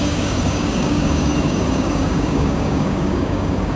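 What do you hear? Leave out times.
Class 458 Juniper electric multiple unit pulling out of a station, its traction motors whining in steady tones over the rumble of the train.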